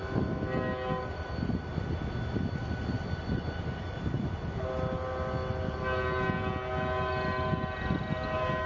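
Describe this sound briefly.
Distant diesel passenger locomotive (Amtrak P40DC) sounding its multi-note air horn in the grade-crossing pattern as it approaches.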